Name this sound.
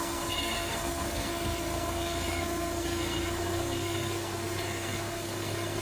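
forklift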